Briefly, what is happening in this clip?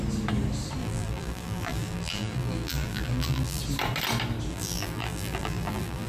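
Lug nuts being threaded by hand onto a car wheel's studs: scattered metal clicks and clinks.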